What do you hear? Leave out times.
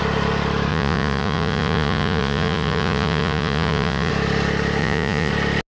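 Yamaha Junoon motorcycle engine running steadily on a stand, its spinning rear tyre driving a small water pump by friction.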